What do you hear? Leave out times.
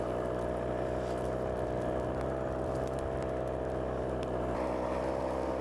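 The 134cc two-stroke engine of a tracked ski-propulsion unit running under load as it pushes a skier through deep, heavy snow. Its note holds steady.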